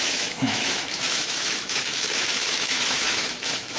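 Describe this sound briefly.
Clear plastic bag crinkling as a robot vacuum's charging dock is handled and unwrapped by hand.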